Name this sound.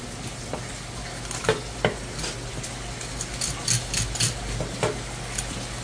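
knife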